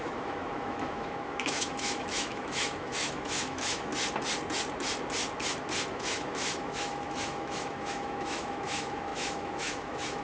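Trigger spray bottle misting seedlings with water, squeezed in a quick, even run of short hissing squirts, about three a second. The squirts start about one and a half seconds in and stop near the end.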